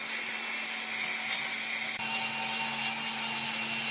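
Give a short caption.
Handheld Makita circular saw ripping a long red hardwood plank lengthwise, the blade running steadily through the cut.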